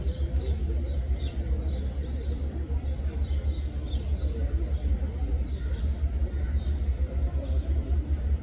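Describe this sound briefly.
A loud, continuous low rumble whose level flutters rapidly.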